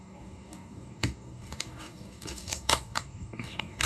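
Thick plastic shrink-wrap on a boxed vape mod being picked at and peeled with the fingers: several sharp clicks and crackles, spaced out, the loudest about a second in, near three seconds in and near the end.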